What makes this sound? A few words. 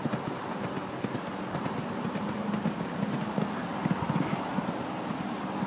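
pony hooves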